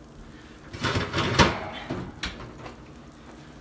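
Kitchen handling noise: about a second in, a short burst of rustling and clatter that ends in a sharp knock, then a single click a moment later.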